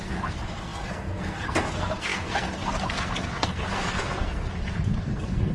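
Water splashing and sloshing around a camera at the waterline of a pontoon boat, with irregular splashes over a steady low rumble.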